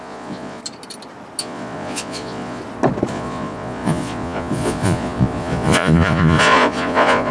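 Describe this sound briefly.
Clicks, clinks and rustling of hands and metal fittings inside a car's front footwell while a front seat is being fitted.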